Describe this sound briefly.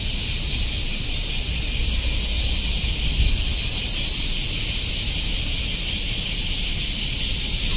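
Chorus of summer cicadas, a steady high buzzing hiss with a faint pulsing shimmer on top.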